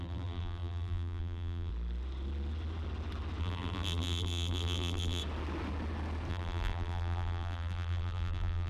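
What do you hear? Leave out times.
Diesel engine of a loaded Hino coal dump truck running heavily as it climbs past on a muddy haul road.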